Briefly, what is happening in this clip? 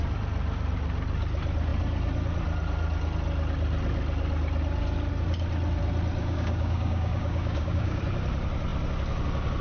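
UTB 445 tractor's diesel engine running steadily, heard from inside its cab.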